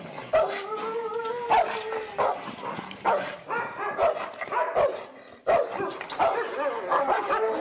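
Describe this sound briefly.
Dog yipping, barking and whining in quick irregular calls.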